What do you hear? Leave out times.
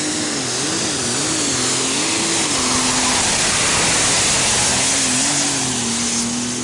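International 1066 superstock pulling tractor running at full power under load as it drags the weight sled.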